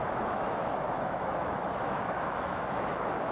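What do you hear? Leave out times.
Steady roar of dense motorway traffic.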